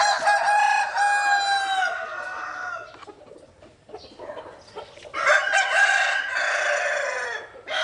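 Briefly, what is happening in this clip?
Roosters crowing again and again, one long crow after another with short pauses between.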